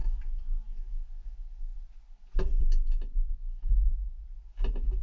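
Irregular knocks and bumps picked up by a GoPro fixed to the side of an Indesit washing machine's drum, with a low rumble. The cycle has ended and the drum is at rest, so this is handling noise from the camera and machine being touched, not the spin.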